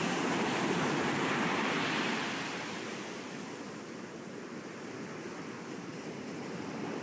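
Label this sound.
ocean waves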